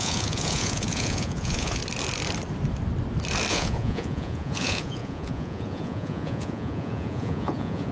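Rope halyard rasping through pulley blocks as a gaff mainsail is hauled up by hand: one long pull followed by two short ones, then a pause, with one sharp tick near the end. A steady low rumble of wind on the microphone runs underneath.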